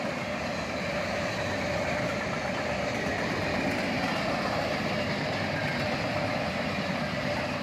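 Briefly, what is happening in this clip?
Freight cars of a long train rolling past at track speed: a steady rumble and rail noise from the wheels, with a steady tone running through it.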